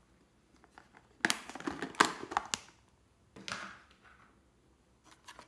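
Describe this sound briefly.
Small plastic toy makeup containers being handled close up.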